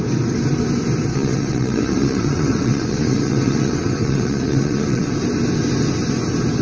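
A fan running steadily: a low drone with a faint hum in it.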